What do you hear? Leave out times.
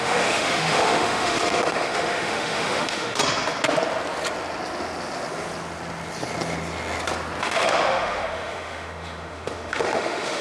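Skateboard wheels rolling on smooth concrete, broken by a string of sharp clacks from tail pops, board slaps and landings, with the board scraping along a ledge.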